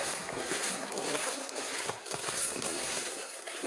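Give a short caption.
Water splashing and swishing around the legs of someone wading through a shallow, rippling stream, over the stream's steady rushing flow; the level rises and falls with each stride.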